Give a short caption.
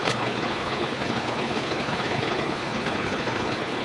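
Steady low hiss of background noise.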